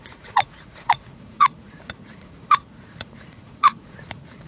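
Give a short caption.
Hand pump on a SOTO Stormbreaker multi-fuel stove's fuel bottle being pumped to pressurise the bottle, each plunger stroke giving a short squeak.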